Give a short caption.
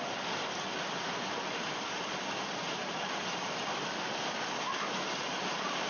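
Heavy rain falling, a steady wash of noise that grows gradually louder as the downpour builds.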